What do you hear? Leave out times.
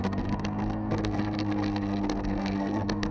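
Engine of a motor vehicle running steadily under a constant rush of wind and road noise.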